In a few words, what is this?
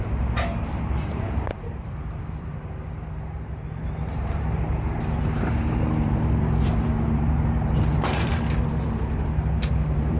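mechanical hum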